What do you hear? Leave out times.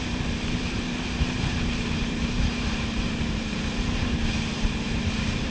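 Wakeboard boat's engine running steadily under way, a steady hum, over the rush of the wake and rumbling wind on the microphone.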